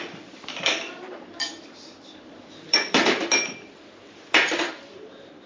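Spoons and dishes clinking during a meal: irregular short clinks of metal on crockery, with a small cluster about two and a half seconds in.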